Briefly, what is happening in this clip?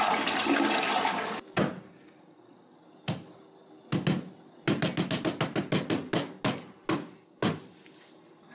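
Toilet flushing.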